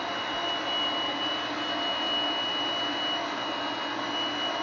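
RIDGID power pipe threading machine running steadily, its motor giving a high whine as the die cuts threads on the pipe. Near the end the motor is switched off and winds down, its whine falling in pitch, once the die has reached the end of the thread.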